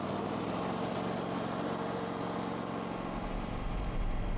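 A John Deere 318 garden tractor's engine running steadily. About three seconds in, it gives way to the deep, louder rumble of a car driving, heard from inside the cabin.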